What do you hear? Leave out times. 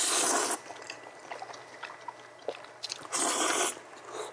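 Loud slurps of saucy udon noodles from a spicy stew.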